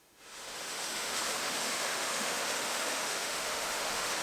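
Shallow mountain stream rushing over rocks and fallen branches, heard close up. It comes in about half a second in and runs on steadily.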